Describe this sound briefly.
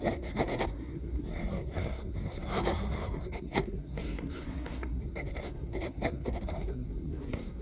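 Sailor 1911 Professional Slim fountain pen nib scratching faintly across lined paper in short, irregular strokes with brief pauses as words are handwritten.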